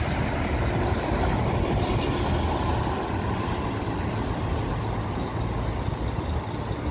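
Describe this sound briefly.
Heavy road traffic: diesel tour buses and trucks driving past, engines running over tyre noise.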